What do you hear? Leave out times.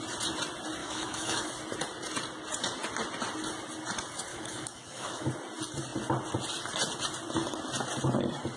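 Rustling, crinkling and small scrapes of EVA foam flowers and leaves being handled while a green foam strip is wound tightly around their stems to bind them.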